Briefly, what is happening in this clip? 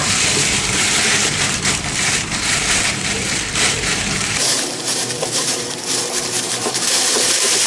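Wet plastic bags crinkling and rustling while water sloshes and drips in a plastic basin, as a soaked plastic coolant reservoir is unwrapped and lifted out of the water.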